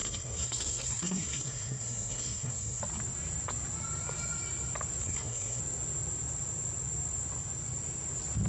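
Insects drone steadily at one high pitch throughout. A few faint clicks sound over it, and a short low rumble comes near the end.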